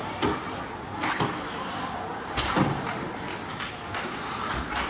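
Ice hockey play in a rink: about eight sharp knocks and slams, from stick and puck hitting the boards and ice, over a steady hiss of rink noise.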